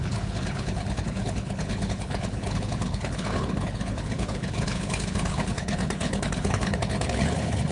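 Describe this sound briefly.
Dodge Challenger engine running as the car pulls away slowly, loud with a deep low rumble. After a brief dropout at a cut, the engine runs on steadily as heard from inside the cabin while cruising.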